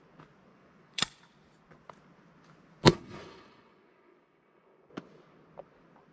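A sharp clack about half a second in. Then, about two and a half seconds in, the loud report of a blank-fired X Products can launcher on an AR upper launching a soda can, its echo dying away over about a second. A few faint clicks follow.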